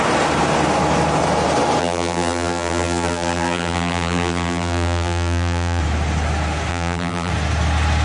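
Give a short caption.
Diesel railcar on a single-track branch line moving away.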